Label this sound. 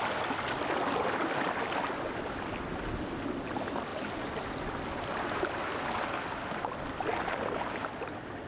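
waves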